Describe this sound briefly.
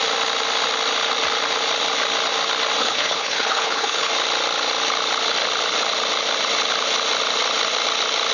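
Cordless drill driving a reciprocating saw attachment, its metal-cutting blade sawing through a 2.5 mm metal sheet.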